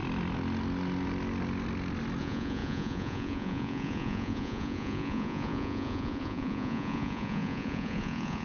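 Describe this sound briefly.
Racing kart engine heard from onboard the kart, running steadily with small rises and falls in pitch as the kart follows others around the track.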